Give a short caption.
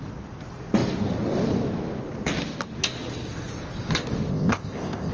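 Stunt scooter wheels rolling over a concrete skatepark, with sharp clacks and bangs from the scooters landing and hitting the ramps and ledges.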